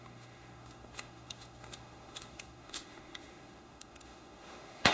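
Small clicks and scrapes of hands and a screwdriver working the brass main nozzle out of a Briggs & Stratton Flo-Jet carburetor. A few seconds of faint scattered ticks, then a quick cluster of sharp, louder clicks near the end.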